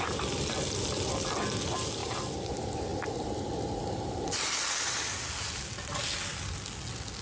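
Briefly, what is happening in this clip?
Food frying in hot oil.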